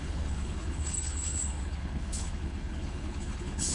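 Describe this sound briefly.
Inside a moving LiAZ 5292.67 city bus with a compressed-natural-gas YaMZ engine: a steady low engine and road rumble.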